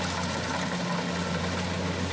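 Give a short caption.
Kubota rice combine harvester working through standing rice: its diesel engine running steadily under load.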